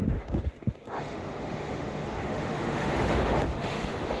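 Ocean surf churning around a handheld camera, with water and wind buffeting the microphone. A loud low rumble at the start dies away within the first second, then the rushing noise of the waves builds up again.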